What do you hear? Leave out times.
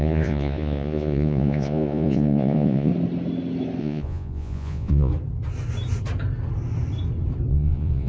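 Steady low rumble of a running vehicle engine.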